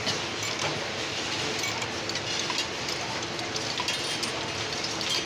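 Automatic vial inspection machine running: the chain-driven conveyor of metal carriers makes a steady mechanical clatter, with scattered light clinks of glass vials in the carriers.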